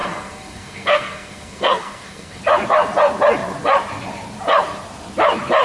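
Dog barking repeatedly: about a dozen short barks, some spaced out and some in quick runs of three or four.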